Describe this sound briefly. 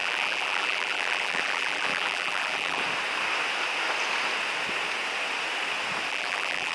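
Steady soft hiss of water moving around a kayak on open water.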